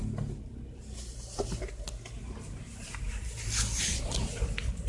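Seat Mii's 1.0-litre three-cylinder petrol engine idling steadily, a low hum heard from inside the cabin.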